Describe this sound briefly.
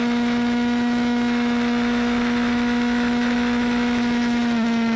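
Onboard sound of a track motorcycle's engine pulling hard in third gear.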